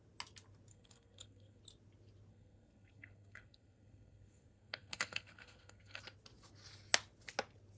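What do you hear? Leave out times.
A plastic drink bottle handled and poured into a paper cup.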